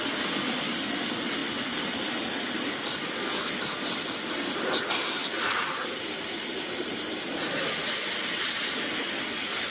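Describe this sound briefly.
Water jet cutter's high-pressure jet hissing steadily as it cuts through a brass padlock.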